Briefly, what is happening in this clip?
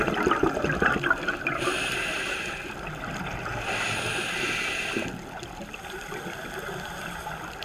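Scuba diver's breathing heard underwater.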